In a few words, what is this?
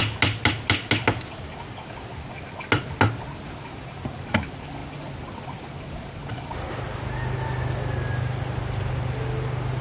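tool strikes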